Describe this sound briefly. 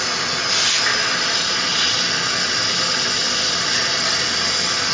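Steady hiss of a gas torch flame heating a solder joint on a brass saxophone body until the solder flows.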